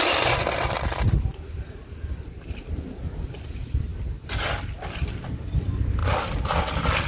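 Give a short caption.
Dry beans rattling and sliding across a metal tray as it is shaken and the beans are sorted by hand.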